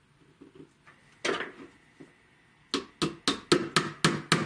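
Small hammer tapping a pin into a flintlock pistol's wooden stock. There is one knock, then about halfway through a quick, even run of light taps, about four a second.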